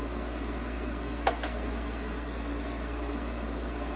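Steady low machine hum with two light clicks about one and a half seconds in, as the soldering pencil's tip and barrel are fitted back together.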